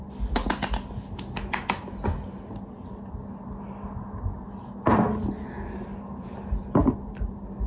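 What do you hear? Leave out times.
Sharp hand claps in short runs of two to four, with single knocks between them and a faint hum.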